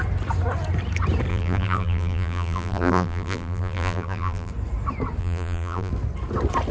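Chickens clucking in short, scattered calls throughout, over a low steady hum.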